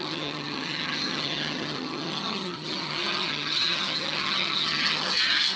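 Race car engines revving hard around a dirt track, their pitch rising and falling again and again as the drivers accelerate, lift and shift, with more than one engine running at once.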